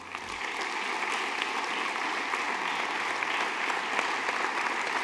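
Applause from a sparse, seated audience, rising over about the first second and then holding steady.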